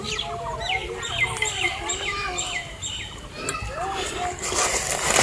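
Birds calling in the background: many quick falling chirps over lower, arching calls. A rustle of movement and a knock come near the end.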